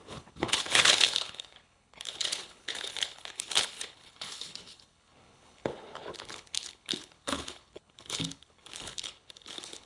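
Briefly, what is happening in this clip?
Cardboard packaging of a Canon EOS R6 camera box being handled and opened by hand: irregular rustles, scrapes and crinkles of cardboard and paper.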